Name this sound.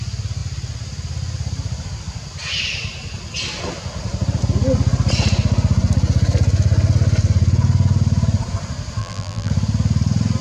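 engine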